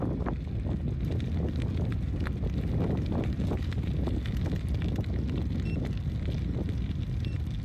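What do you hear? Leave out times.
Wind buffeting the microphone of a camera riding on a moving bicycle: a steady low rumble.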